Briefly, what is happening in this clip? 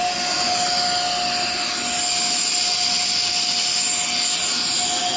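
Plastic pipe extrusion line running: a steady machine whine over a rushing hiss.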